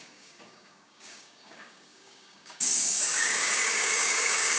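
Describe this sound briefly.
Paint spray gun spraying.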